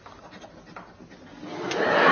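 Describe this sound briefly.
Studio audience laughing.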